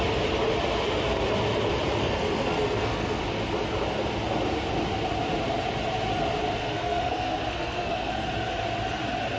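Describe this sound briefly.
MTR electric metro train pulling into the platform and slowing down: a loud rumble of wheels on rail that slowly eases off.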